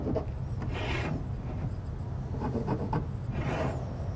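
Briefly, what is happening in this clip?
A marker drawing lines on a wooden stick.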